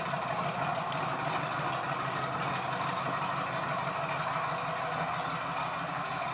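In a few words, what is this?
motorcycle engine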